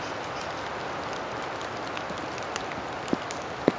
Malmedy, Belgique - Cars, rain and birds
Light rain under an umbrella.
Tech Note : Sony PCM-D100 internal microphones, wide position.
Wallonie, België / Belgique / Belgien, January 2022